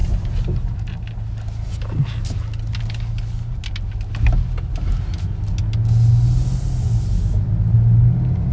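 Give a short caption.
In-cabin sound of a 2018 Honda Accord's 2.0 L turbocharged four-cylinder and road rumble while driving slowly, with scattered light clicks.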